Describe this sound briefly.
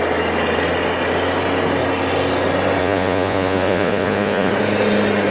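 Steady, even noise with a faint low hum underneath, with no distinct events.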